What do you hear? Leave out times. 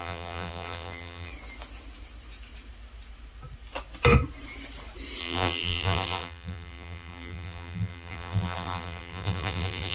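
Fingers rubbing coffee into the kolrosing cuts of a wooden spatula: a faint scratchy rubbing of hand and grounds on wood.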